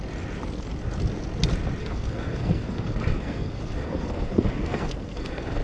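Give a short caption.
Bicycle riding along a forest dirt trail: tyres rumbling over packed earth and dry leaves, with frequent short rattles and knocks from the bike over bumps and wind buffeting the action camera's microphone.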